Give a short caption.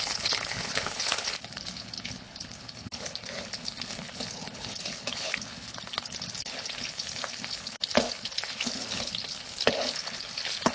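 Pieces of steamed egg-and-cabbage cake sizzling as they shallow-fry in mustard oil in a kadai, with a metal spatula scraping and clicking against the pan as pieces are turned, lifted out and added.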